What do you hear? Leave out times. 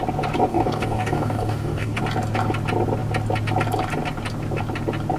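Black & Decker single-serve drip coffee maker running its brew cycle: a steady crackling gurgle of water being heated and pushed through the unit. Under it a low hum swells and fades several times.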